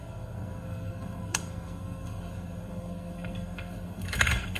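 Plastic spice jars being handled: a single sharp click about one and a half seconds in, like a flip-top cap snapping, then a short clatter of jars knocking together near the end. A steady low hum runs underneath.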